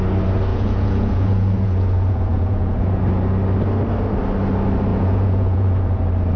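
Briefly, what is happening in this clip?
BMW E30's engine under hard track driving, heard from inside the cabin, its revs repeatedly climbing and dropping back as the car accelerates and shifts gears.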